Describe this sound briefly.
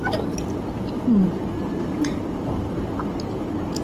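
Close-up eating of spaghetti: chewing and wet, squishy mouth sounds, with scattered faint clicks.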